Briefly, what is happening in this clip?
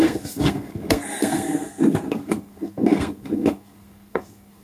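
Irregular plastic clicks and scrapes from a mechanical speedometer's housing and odometer mechanism being handled and worked with pliers.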